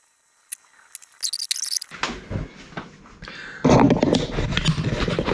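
Camera being picked up and carried by hand. After a near-silent start with a few faint clicks, rubbing, scraping and knocks build up, growing louder about three and a half seconds in.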